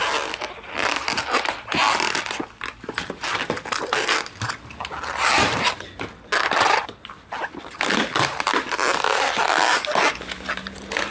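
A latex condom being handled and twisted like a balloon animal: irregular bursts of rubbery rubbing and stretching, with a few short squeaks.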